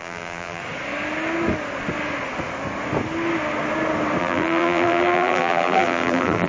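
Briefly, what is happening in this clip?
Mitsubishi Pajero engine revving hard while the SUV churns through deep mud, wheels spinning and throwing mud; the engine note rises and falls.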